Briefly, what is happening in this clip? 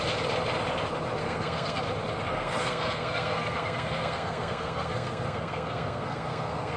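John Deere 9570 STS combine running under load while harvesting corn: a steady drone of engine and threshing machinery.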